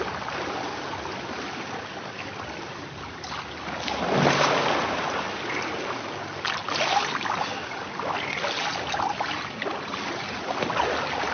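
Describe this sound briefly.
Pool water splashing and sloshing as a person swims close by.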